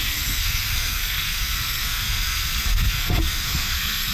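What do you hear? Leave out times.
Steady outdoor background hiss with a low rumble, broken by a few short soft knocks.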